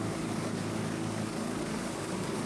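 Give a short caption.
Boat motor running at a steady speed with an even, unchanging drone, over the rush of water churned up around the hull and the towed floats.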